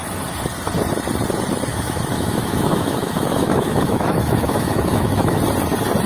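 Wind buffeting the microphone of a moving motorbike, with the bike's running noise underneath.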